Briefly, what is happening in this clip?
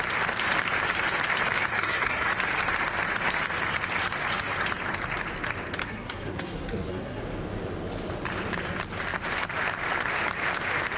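Audience applauding.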